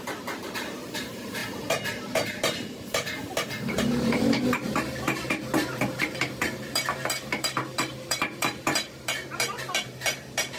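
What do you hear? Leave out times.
A hand tool worked against the rubber inside a large tractor tire.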